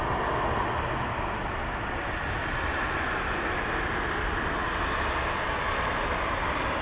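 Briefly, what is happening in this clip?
Boeing 737-800's CFM56-7B jet engines running loud and steady as the airliner rolls out after landing on a wet runway, with spray thrown up around the engines.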